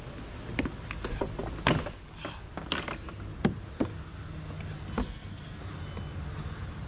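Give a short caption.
Plastic retaining clips of a Mazda CX-5 door trim panel snapping loose as the panel is pried off the door, about ten sharp snaps and knocks scattered unevenly, over a steady low hum.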